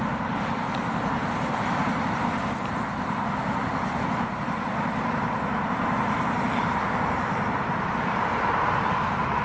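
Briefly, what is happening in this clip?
Cummins QSM-11 marine diesel engines running steadily, a constant drone with a held hum.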